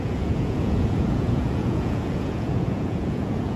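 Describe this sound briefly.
Mediterranean surf washing onto a sandy beach, mixed with wind rushing over the microphone; the noise swells louder a few times.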